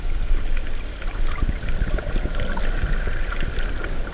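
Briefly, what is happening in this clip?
Underwater ambience: a steady, muffled low rumble of water with scattered small clicks and crackles.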